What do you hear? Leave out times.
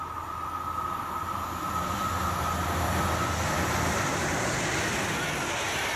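An InterCity train, an Sr2 electric locomotive hauling double-deck passenger coaches, passes at speed.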